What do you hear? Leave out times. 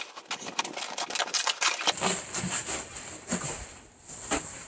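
Cardboard box flaps being pulled open and the plastic packing inside rustling and crinkling under hands, in irregular scratchy crackles.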